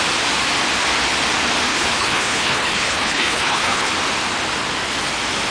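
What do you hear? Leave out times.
Steady hiss of city road traffic on a wet road, tyres running through surface water.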